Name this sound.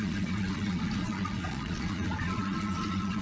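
background hum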